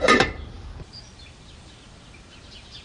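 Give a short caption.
Water poured from a metal ewer into a pot of lamb meat.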